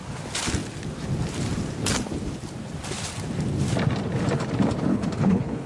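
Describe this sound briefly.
Footsteps crunching over dry tilled soil clods and corn stalk residue, with irregular rustling and a few sharper crackles.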